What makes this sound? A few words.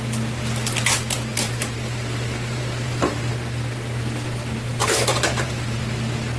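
paper napkin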